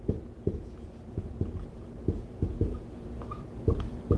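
Dry-erase marker writing on a whiteboard: a faint string of short, irregular strokes and taps, with a few light squeaks of the tip near the end.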